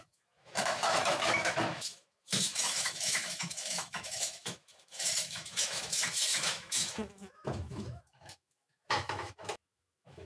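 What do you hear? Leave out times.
Dishes and pans clattering and clinking as they are handled and stacked into a plastic dish rack, in a string of short bursts.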